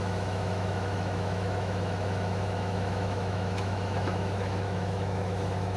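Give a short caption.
Truck-mounted borewell drilling rig running steadily, its diesel engine giving a constant low drone.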